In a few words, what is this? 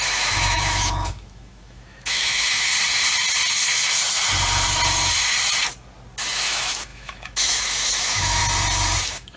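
airbrush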